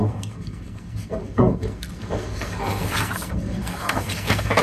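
Soft scratching of a pencil on drawing paper, with loose paper sheets shifting and rustling under the hand. Two short strokes come early, and more continuous scratching follows in the second half.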